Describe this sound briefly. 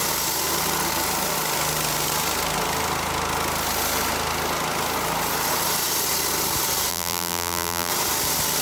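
Gas-engine walk-behind concrete floor saw running steadily as its blade cuts through the concrete floor slab.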